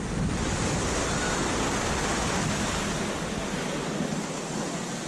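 Small waves washing onto a sandy beach, swelling and easing, with some wind rumbling on the microphone.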